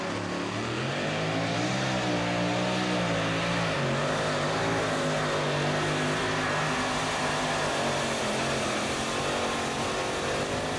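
Modified two-wheel-drive pulling truck's engine at full throttle, hauling a weight-transfer sled under load. It comes up to full power about a second in, and its pitch then wavers up and down through the pull.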